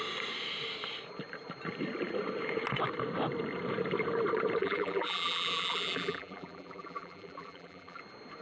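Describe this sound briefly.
Scuba diver breathing through a regulator underwater.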